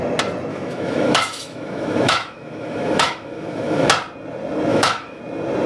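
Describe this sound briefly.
Hand hammer striking red-hot truck-spring steel on a swage block and anvil.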